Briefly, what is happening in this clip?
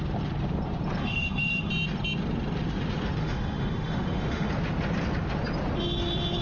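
Motorcycle running along the road, a steady engine rumble with road and wind noise.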